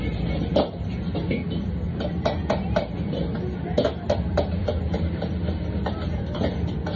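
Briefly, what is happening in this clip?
Metal ladle and spatula scraping and clanking against a wok, in many quick irregular strikes, as egg fried rice is stir-fried. Under it runs a steady low roar from the wok station.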